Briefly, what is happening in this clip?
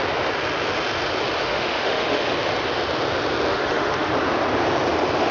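Lockheed Martin F-35B Lightning II hovering.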